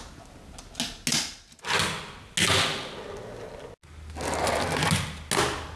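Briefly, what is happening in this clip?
Tech Deck fingerboard clacking on a hardwood floor as fingers pop and land tricks: irregular sharp clicks and taps, sometimes several in quick succession.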